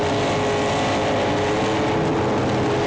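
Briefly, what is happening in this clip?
Lifted mud truck's engine running at high revs as it plows through a mud pit, the engine pitch rising and falling over a loud, dense wash of noise.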